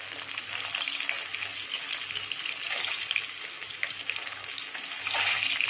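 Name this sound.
frying fish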